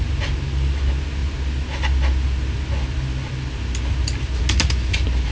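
Scattered computer keyboard keystrokes, a few taps at a time, over a low steady hum, with a louder pair of clicks just before five seconds in.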